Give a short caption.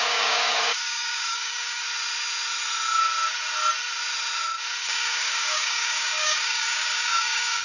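Metal lathe running, turning a steel rifle barrel.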